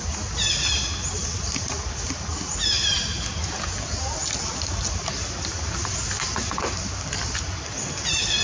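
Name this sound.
animal call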